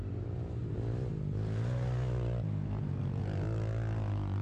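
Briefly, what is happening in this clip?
Small off-road engines from mini ATVs and a close machine running under load, revving up and down repeatedly as the throttle is worked on a trail.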